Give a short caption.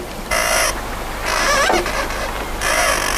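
Small sailing boat ghosting along under sail: faint water sounds against the hull.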